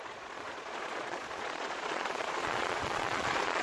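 Steady patter of rain, swelling up over the first couple of seconds.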